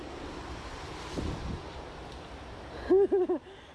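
Wind buffeting a handheld microphone in a steady rush, with a low thump about one and a half seconds in. Near the end a person's voice calls out briefly, the loudest sound.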